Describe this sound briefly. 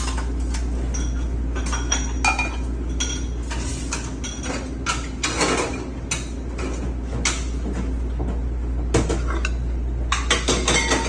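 Cook working a flat-top griddle: metal spatula and pans knocking, scraping and clinking in quick, irregular clatter, some strikes ringing briefly, over a steady low hum.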